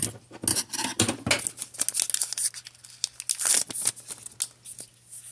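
Foil booster-pack wrapper being torn open and the cards pulled out: a run of irregular crinkling and tearing that stops about four and a half seconds in.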